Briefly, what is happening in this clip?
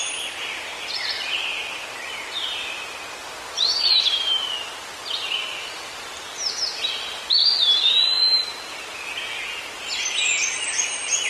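Songbirds singing: a run of high chirps and short whistled phrases.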